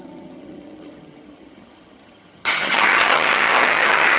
Alghero Sassari, Italy - An Evening at the Hotel San Francesco
After a night out we returned to our hotel and found a classical recital taking place in the courtyard of our hotel.